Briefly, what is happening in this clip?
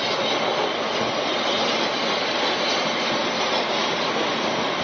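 Landslide: rock and debris tumbling down a mountainside, heard as a loud, steady rushing noise with no separate crashes standing out.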